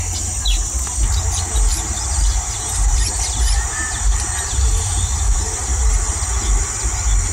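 Steady high-pitched drone of insects, with scattered short bird chirps over it and a low, uneven rumble underneath.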